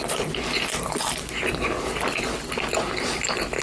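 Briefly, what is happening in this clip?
Chewing a mouthful of fried hash brown topped with mashed avocado: a dense, irregular run of short clicks and wet mouth sounds.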